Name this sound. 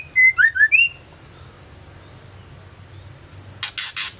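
shama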